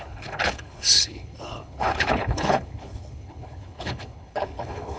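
Handling sounds of a car battery being freed from its tray: scattered light clicks, knocks and scrapes as the cable terminal and battery are worked by hand, with brief rustles between them.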